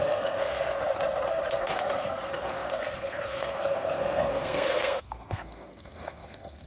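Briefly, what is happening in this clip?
A cricket chirping steadily.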